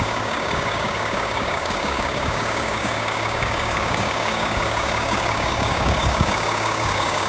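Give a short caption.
Oshkosh MTVR Mk23 7-ton military truck's diesel engine idling steadily, heard up close.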